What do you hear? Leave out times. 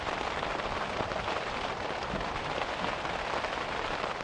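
Steady, dense rain pattering on surfaces close by.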